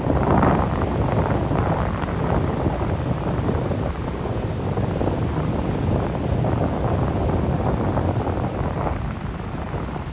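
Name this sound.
wind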